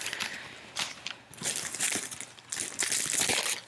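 Plastic packaging crinkling and rustling as it is handled, with a sharp click about a second in.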